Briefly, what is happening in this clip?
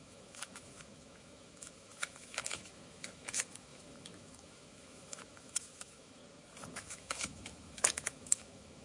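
Photocards in clear plastic sleeves being handled: scattered light clicks and taps of plastic.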